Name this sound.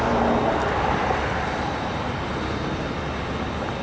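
steam locomotive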